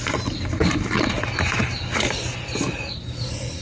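Packaging rustling and a series of clicks and knocks as a glass storage jar with a bamboo lid is unwrapped and handled, the sharpest knock about a second in and another click near the end.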